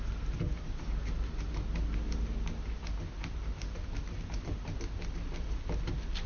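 Hand screwdriver turning a small screw into the plastic chassis of a Tamiya TT-02 kit: faint, irregular small clicks and ticks over a low steady hum.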